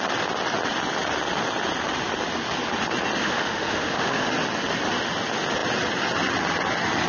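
Steady rain: an even hiss made of many small drop hits.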